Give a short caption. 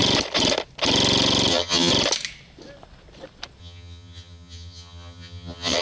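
Airsoft electric rifle (G&G F2000 AEG) firing on full auto, about a dozen rapid bursts.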